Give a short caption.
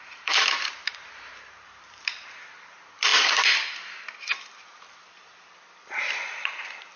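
Steel tools clinking, knocking and scraping against the valve springs and keepers in the valve chamber of a Ford flathead V8 block, in irregular sharp strikes.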